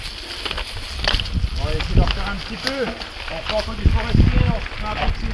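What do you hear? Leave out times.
Mountain bikes riding over a dirt forest trail.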